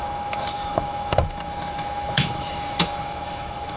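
A few sharp clicks and knocks, the loudest about one and a half seconds in, as multimeter test-probe tips are pulled from the slots of a wall outlet and the leads are handled.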